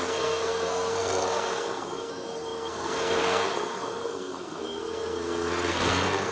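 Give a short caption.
Upright vacuum cleaner running on carpet: a steady motor whine.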